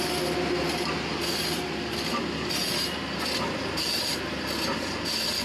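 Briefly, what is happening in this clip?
Automatic frozen-meat slicer running and cutting a frozen meat block into curled slices.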